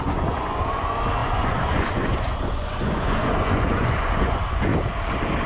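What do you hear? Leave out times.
Yugen RX11 electric scooter riding at speed: a loud, steady rush of wind and road noise.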